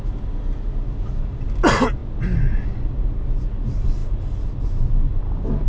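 Steady engine and road noise inside a moving car, with one short cough about one and a half seconds in.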